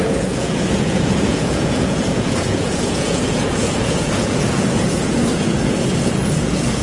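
Freight train of rail tank wagons passing close by: the steady noise of steel wheels running on the rails and the wagons rolling past.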